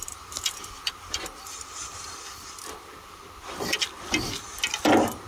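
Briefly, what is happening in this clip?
Scattered light clicks and knocks of fishing tackle and a landing net being handled in a small boat while a hooked fish is played.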